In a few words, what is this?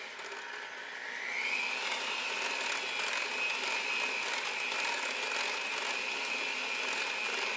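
hand mixer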